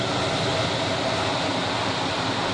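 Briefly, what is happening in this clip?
Freight train rolling past: a steady roar of wagon wheels on the rails.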